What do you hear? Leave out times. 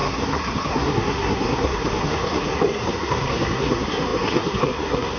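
An express train's passenger coaches running past at speed, a loud, steady noise of steel wheels on the rails.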